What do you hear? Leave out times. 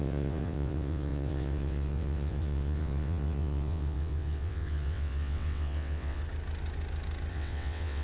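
Loud, steady low bass test tones from a car audio system of seven subwoofers (four 12-inch, two 15-inch and an 18-inch) filling the car's cabin.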